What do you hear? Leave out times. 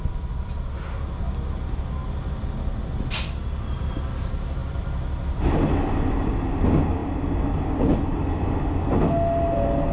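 Single-car diesel railcar heard from inside: a steady low engine drone and wheel-on-rail rumble.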